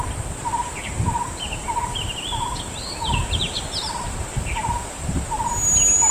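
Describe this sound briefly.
Birds singing, repeated short chirping phrases over a steady high-pitched hiss.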